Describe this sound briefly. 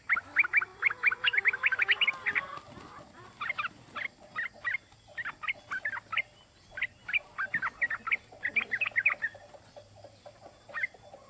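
Male yellow-vented bulbul singing its rapid rolling chatter ("ropel").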